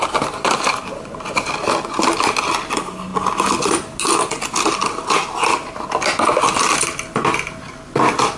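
A clear plastic keychain case being flexed and opened by hand: irregular crinkles, scrapes and small clicks of the stiff plastic.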